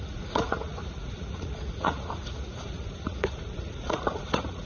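Tennis ball struck by a racket and bouncing on a wet hard court: a series of sharp pops, the loudest about half a second in and about four seconds in, with weaker ticks between.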